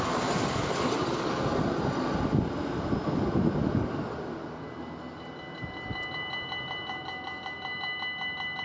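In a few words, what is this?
crossing bell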